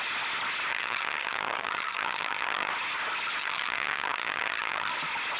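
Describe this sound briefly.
Steady rushing noise of wind on the microphone and water along the hull of a sailing dinghy under way in choppy conditions.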